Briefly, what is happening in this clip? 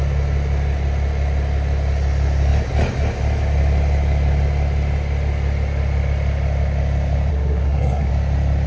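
Kenworth W900 semi truck's diesel engine running at low speed as the truck maneuvers.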